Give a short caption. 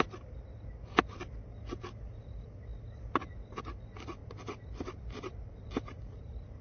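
Knife chopping onion and carrot: irregular sharp knocks, at times several in quick succession, over a steady low hum.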